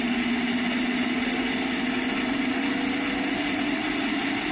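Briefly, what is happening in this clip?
Single-engine turbine helicopter running on the ground after start, its turbine and main rotor spooling up.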